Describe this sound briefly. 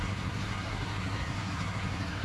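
Honda 16.5 engine of a Craftsman DLT3000 lawn tractor running unevenly, its speed dipping and recovering in waves.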